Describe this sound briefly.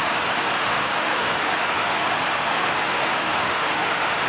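Touchless car wash drying blowers: a steady fan hum with a thin whine.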